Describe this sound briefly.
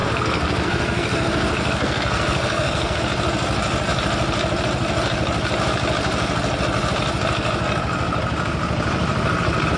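Single-cylinder horizontal diesel engine running steadily, driving a flat-die pellet mill through a V-belt.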